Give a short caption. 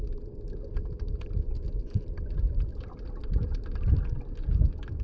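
Underwater sound picked up by a camera in the sea.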